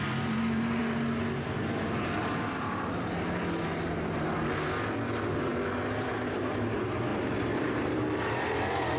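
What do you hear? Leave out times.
WISSOTA Midwest Modified dirt-track race cars with V8 engines running laps. The engine notes rise and drop as the cars go through the turns and down the straights.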